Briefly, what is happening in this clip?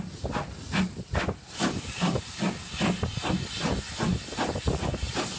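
Steam locomotive hauling a train, heard from the carriage just behind its tender: a steady run of exhaust beats.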